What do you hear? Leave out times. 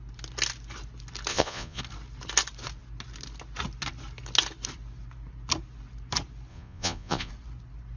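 Thick slime being pressed, poked and kneaded by fingers, giving many sharp, irregular pops and clicks, over a steady low hum.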